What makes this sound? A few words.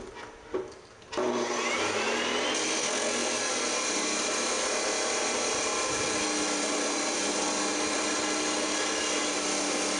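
grinder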